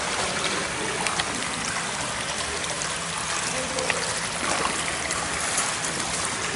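Water trickling and seeping across wet sand and mud, a steady wash of water noise.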